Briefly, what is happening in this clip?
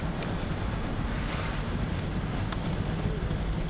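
Steady engine and tyre rumble heard inside a car's cabin while driving slowly, with a few faint ticks.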